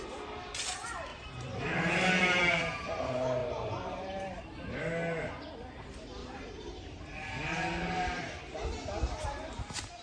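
Indistinct voices, with several drawn-out, wavering calls that rise and fall in pitch, the strongest about one and a half seconds in and again near the end.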